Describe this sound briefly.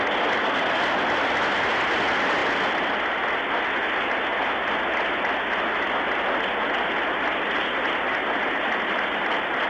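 Sustained applause from a large audience in a hall, steady throughout.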